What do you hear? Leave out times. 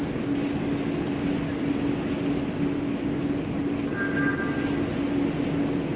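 Steady machinery drone with a constant low hum running underneath.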